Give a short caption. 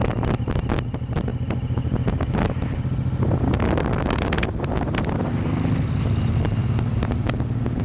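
Motorcycle engine running at road speed, heard from on the bike, with wind buffeting the microphone throughout.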